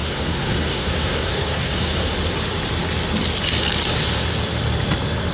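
Chicken and masala sizzling steadily in a large aluminium cooking pot during the bhuna stage. About three seconds in, water poured into the hot pot gives a brief louder hiss and splash.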